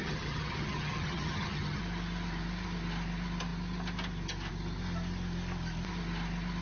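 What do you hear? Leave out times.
Heavy diesel engine of earthmoving machinery running.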